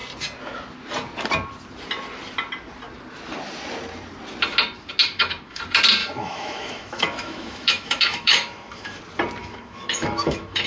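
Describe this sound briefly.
Irregular small metallic clinks and scrapes of brake caliper bolts being handled and started by hand into the caliper mounting at the wheel hub.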